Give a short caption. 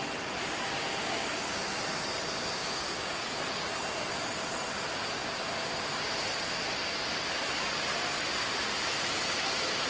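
Steady rush of water pouring down a garden waterfall.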